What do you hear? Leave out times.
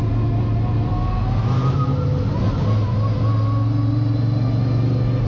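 Late model stock car's V8 engine heard from inside the cockpit, running at a fairly steady speed.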